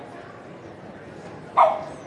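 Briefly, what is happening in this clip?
A dog barking four short, sharp barks, the last two the loudest.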